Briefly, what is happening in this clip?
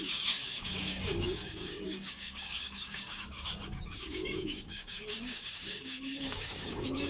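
A flock of zebra finches chattering with a dense, continuous stream of short high calls, while doves coo low underneath.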